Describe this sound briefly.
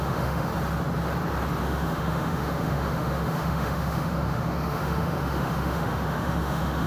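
Chao Phraya Express Boat's diesel engine running loud and steady with a fast, even low throb, over a rushing hiss of water and wind.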